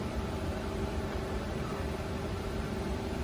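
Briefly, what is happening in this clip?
Steady drone of bakery machinery, such as the oven's burner and fans: an even rushing noise over a low rumble, with a constant mid-pitched hum that does not change.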